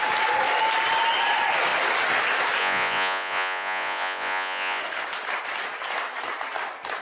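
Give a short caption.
Audience applauding.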